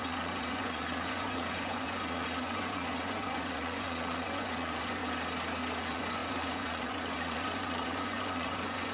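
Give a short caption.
Borewell drilling rig running steadily under load: a heavy engine's loud, unbroken low hum with a regular pulsing beneath it.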